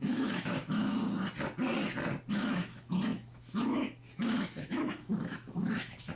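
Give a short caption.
Yorkshire terriers play-growling as they wrestle, a run of short growls one after another.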